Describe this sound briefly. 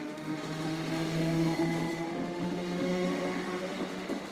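Class 321 electric multiple unit passing close by over a level crossing, its wheels clattering over the rail joints.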